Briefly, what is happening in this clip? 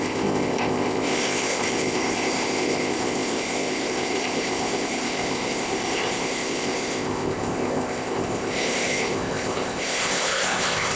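Steady rumble and hiss of riding a bicycle along a city street.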